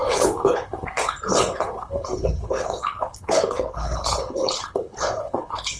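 Close-miked wet chewing and lip-smacking of a mouthful of fried rice and saucy chilli paneer, with many short sticky clicks of the mouth throughout.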